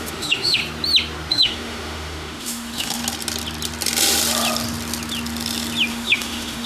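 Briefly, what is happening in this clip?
Broiler chicks peeping.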